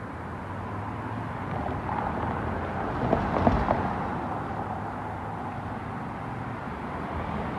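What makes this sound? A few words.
pickup truck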